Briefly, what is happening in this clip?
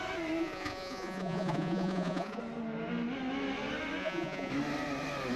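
Race car engine driven hard through a cone slalom, revving up and lifting off again and again so that its pitch keeps climbing and falling.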